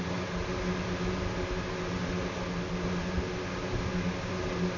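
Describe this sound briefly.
Steady mechanical hum with a constant low drone over an even hiss, as from a running household fan or similar appliance.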